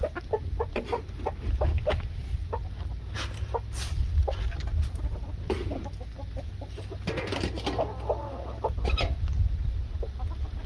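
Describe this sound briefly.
A flock of backyard chickens clucking while they feed, with scattered sharp clicks and rustles over a steady low rumble.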